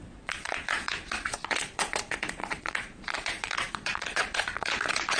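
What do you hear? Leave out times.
Foil and plastic Kinder Joy egg wrappers being handled and peeled open: crinkling and tearing in dense crackly bouts with short pauses between them.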